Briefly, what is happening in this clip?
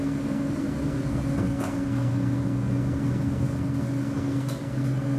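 Riding inside an electric tram: a steady hum from the drive over rolling noise.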